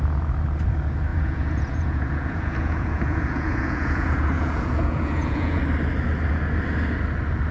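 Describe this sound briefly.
Piper Cub's small piston engine at takeoff power.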